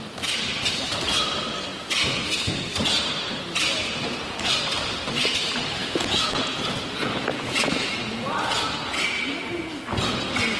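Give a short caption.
Sharp snaps and thuds from two taekwondo competitors' uniforms and feet on the mat as they perform a pattern, echoing in a large hall.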